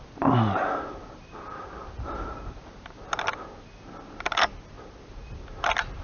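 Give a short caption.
Scattered knocks and rustles of movement and camera handling.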